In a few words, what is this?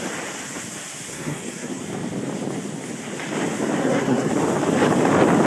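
wind and snow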